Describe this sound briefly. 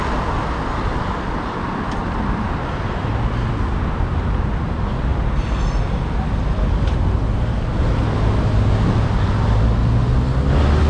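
Steady street traffic noise.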